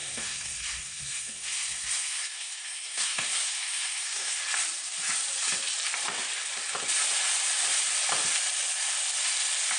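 Floured beef chunks sizzling as they brown in a frying pan on the highest heat, stirred and scraped with a wooden spatula. The sizzle grows louder about three seconds in and again about seven seconds in.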